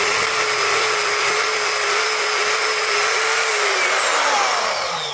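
CK Turbo-Sharp X tungsten grinder running at full speed with a steady whine while TIG tungsten electrodes are ground on its diamond wheel, then switched off and winding down near the end.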